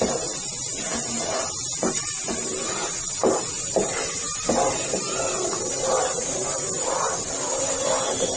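Spatula stirring and scraping a thick paste of milk powder, milk and ghee around a kadhai, with scattered scrapes and knocks against the pan, over a steady high hiss. The sound cuts out briefly near the end.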